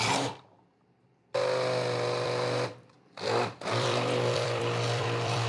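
Hand-held immersion blender running in a plastic beaker of mango, curd and milk: switched on and off in a few short runs, then held on steadily from about four seconds in.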